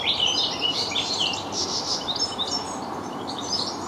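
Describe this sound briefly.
Small songbirds singing.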